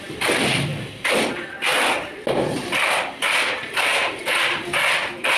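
Wooden straightedge drawn back and forth across wet cement mortar to level a floor screed: repeated scraping strokes, about two a second.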